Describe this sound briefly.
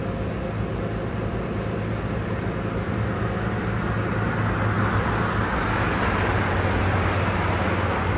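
A steady low engine hum from work trucks running.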